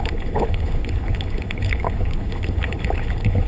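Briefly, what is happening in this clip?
Muffled underwater ambience picked up by a GoPro Hero 2 in its sealed waterproof housing. A steady low rumble of water is dotted with scattered faint clicks and crackles.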